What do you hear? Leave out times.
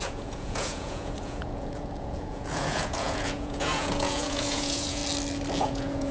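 A steady engine hum over a low rumble, with scattered knocks and rustles as a plastic-wrapped cardboard box is handled on a motorcycle seat.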